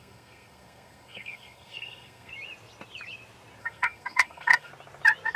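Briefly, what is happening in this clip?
Wild turkey gobbler gobbling, a loud fast rattling call.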